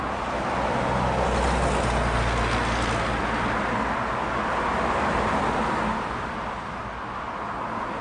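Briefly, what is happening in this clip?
Road traffic: motor vehicles passing with engine rumble and tyre noise, and a vehicle horn tooting.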